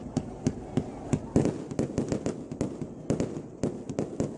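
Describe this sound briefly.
Set-piece fireworks burning with rapid, dense crackling pops.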